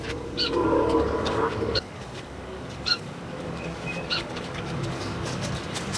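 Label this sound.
bird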